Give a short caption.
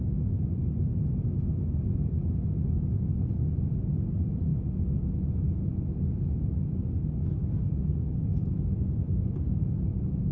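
Steady low rumble of an airliner cabin in flight, heard from a window seat over the wing: jet engine and airflow noise, with a faint steady whine above it.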